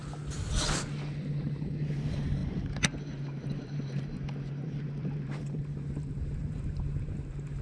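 A small boat's motor running with a steady low hum. A brief swish comes about half a second in and a single sharp click about three seconds in.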